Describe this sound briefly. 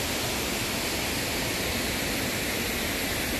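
Mountain stream rushing over rocks, a loud, steady wash of water.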